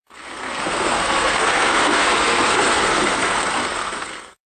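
A steady rushing, water-like noise that fades in shortly after the start, holds for about four seconds and fades out near the end.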